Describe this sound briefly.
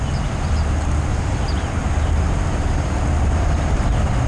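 Wind buffeting the microphone outdoors: a steady low rumble, with a few faint high chirps over it.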